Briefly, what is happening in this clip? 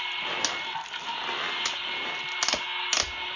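Toy vacuum cleaner running its steady whirring vacuum sound while it is pushed across carpet, with a few sharp knocks. The toy has realistic sounds but no real suction: it only pushes the paper bits around.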